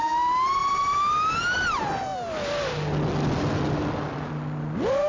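Brushless motors of a 6S FPV quadcopter with 1950 kV motors whining, the pitch climbing with throttle, then dropping steeply about one and a half seconds in with a rush of air as the throttle comes off for a dive, and jumping sharply back up about four and a half seconds in as the throttle is punched again.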